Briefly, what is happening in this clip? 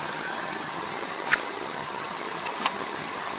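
Creek water running steadily.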